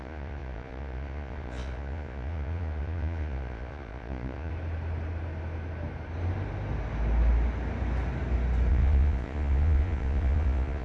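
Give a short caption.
Cabin sound of a KiHa 110 series diesel railcar pulling away. The diesel engine gives a steady low hum.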